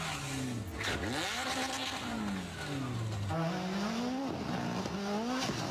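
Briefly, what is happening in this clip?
Rally car engines revving up and down as the throttle is opened and lifted, with tyre noise.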